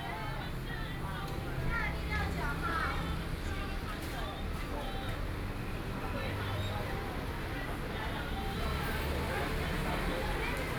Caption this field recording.
Beverage shop, in front of the intersection, Traffic Noise, Sony PCM D50 + Soundman OKM II